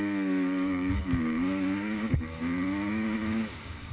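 Motocross bike engine pulling under throttle, its pitch holding then dipping sharply twice, about a second in and again past two seconds, before the throttle is rolled off near the end.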